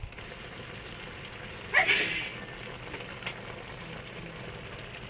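Crabs, shrimp and odong noodles sizzling and bubbling in sauce in a wok, a steady hiss, with one brief louder sound about two seconds in.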